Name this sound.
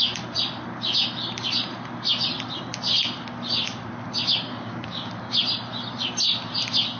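sparrow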